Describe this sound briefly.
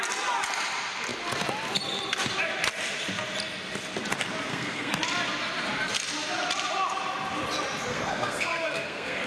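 Ball hockey play on a concrete floor: sticks clacking and the ball striking the floor and boards at irregular moments, with players and spectators shouting throughout.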